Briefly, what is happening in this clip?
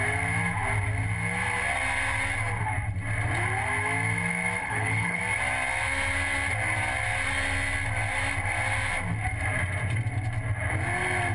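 Supercharged BMW E92 M3 V8 drift car revving up and down while sliding sideways, with tyre squeal.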